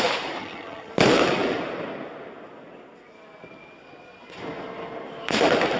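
Three loud bangs from bird-scaring pyrotechnic cartridges (Vogelschreck). Two come a second apart near the start, the second the loudest, and a third follows near the end; each trails off in a long echo.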